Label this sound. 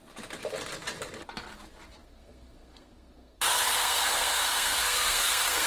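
water tap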